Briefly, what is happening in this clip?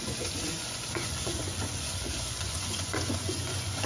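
Chopped vegetables sizzling as they sauté in hot oil in a metal pot. A wooden spatula stirs them, with irregular light scrapes and clicks against the pot.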